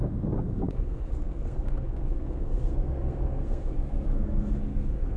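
A car driving on a road: engine hum and road noise, with gusts of wind on the microphone at first. The sound cuts off abruptly near the end.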